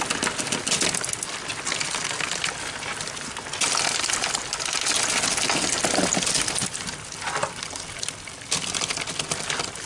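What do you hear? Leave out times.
Live crayfish crawling over one another in a plastic cooler: scattered small sharp clicks and rustles of shells and legs against the plastic, with quiet gaps between them.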